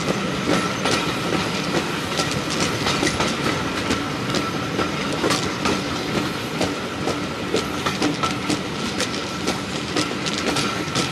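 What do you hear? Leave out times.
Passenger coach of a moving steam-hauled train, heard from an open carriage window: a steady rumble of the running train with wheels clicking over rail joints at uneven intervals, and a faint steady hum underneath.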